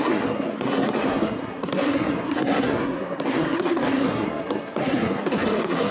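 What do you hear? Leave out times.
Fireworks: two single bangs.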